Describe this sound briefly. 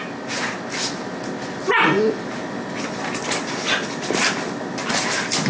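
Schnauzers at play.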